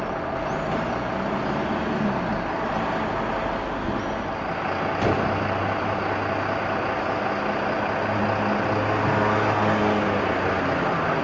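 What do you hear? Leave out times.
Fire engine's diesel engine running as the truck pulls out of the station bay, a dense steady mechanical noise.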